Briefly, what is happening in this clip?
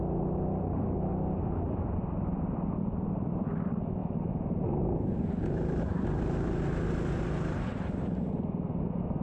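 A racing engine running continuously at speed, with a high rushing hiss that comes and goes several times.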